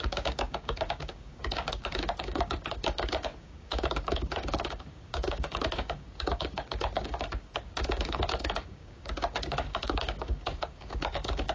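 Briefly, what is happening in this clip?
Continuous typing on a ROYCHE Disney Mickey Mouse retro membrane keyboard with round typewriter-style keycaps.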